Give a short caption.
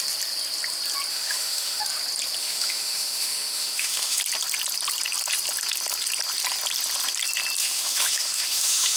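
Water pouring and trickling, full of small splashing clicks, over a steady high-pitched drone.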